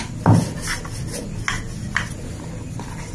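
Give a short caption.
Wooden rolling pin rolling out thick roti dough on a wooden rolling board: quiet rubbing with a handful of sharp wooden clicks and knocks, irregularly spaced.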